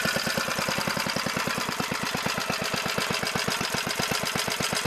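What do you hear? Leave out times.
1976 Briggs & Stratton model 60102 two-horsepower single-cylinder engine running at a low, slow idle: a steady, even chug of firing pulses.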